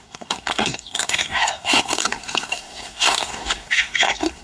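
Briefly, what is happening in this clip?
Metal spade blade chopping and scraping into stony, dry soil, an irregular run of gritty scrapes and sharp knocks as it strikes stones and gravel.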